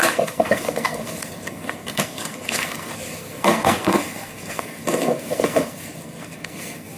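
Scattered hard plastic clicks and knocks from a Dymo handheld label maker and its tape cassette being handled on a countertop, with the sharpest double knock about three and a half seconds in.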